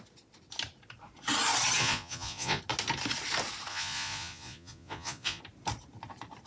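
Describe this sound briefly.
A Firbon sliding-blade paper trimmer cutting a sheet of printed sticker paper.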